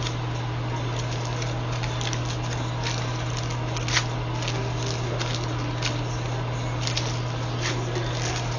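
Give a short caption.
Aluminium hair-colouring foils being handled and folded, giving scattered small crinkles and clicks.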